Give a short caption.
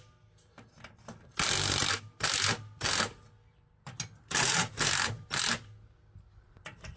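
Cordless impact driver fastening the mounting bolts of a John Deere D130 mower deck spindle.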